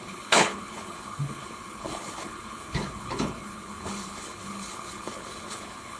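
Pot of shijimi clams boiling under a glass lid: a steady hum with a scattering of sharp clicks and knocks, the loudest about half a second in.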